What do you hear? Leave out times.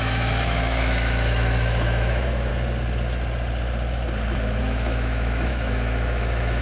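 LOVOL FR80E excavator's diesel engine running steadily as the machine digs and swings wet soil, swelling a little louder at times as the hydraulics take load.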